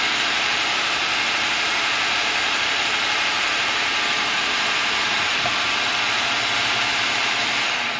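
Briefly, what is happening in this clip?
Electric food processor running steadily as carrots and celery are pushed through its feed tube and shredded.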